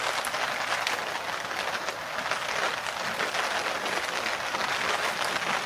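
Steady rain falling, an even hiss with many separate drop hits ticking through it.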